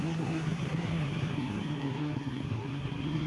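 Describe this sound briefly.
Small motorcycle engine running steadily as it rides along a road, with road and wind noise.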